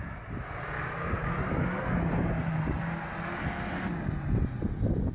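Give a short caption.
Suzuki Samurai off-road 4x4 engine pulling hard under load as it climbs a steep dirt bank.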